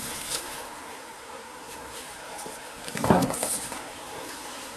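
Handling noise as an Air Jordan 2 sneaker and its insoles are moved about: light rustles and scrapes, then a dull thump a little over three seconds in as the shoe is set down on its cardboard shoebox.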